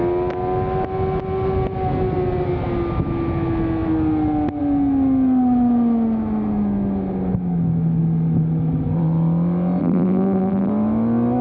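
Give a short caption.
Suzuki GSX-R sportbike's inline-four engine at track speed, its pitch climbing and falling repeatedly as it accelerates and slows for corners.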